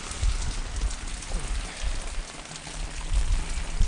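Wind buffeting the microphone outdoors: a low rumble that swells and fades in gusts over a steady hiss, with faint road traffic in the background.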